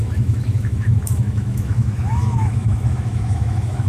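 Hobby stock race cars' engines running on a dirt oval at a distance, a steady low rumble.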